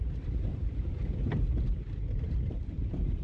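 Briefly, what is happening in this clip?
Car driving on a snow-covered road, heard from inside the cabin: a steady low rumble of engine and tyres.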